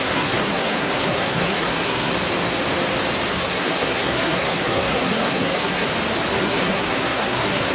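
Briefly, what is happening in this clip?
Waterfall pouring over rock ledges: a steady, even rush of falling water.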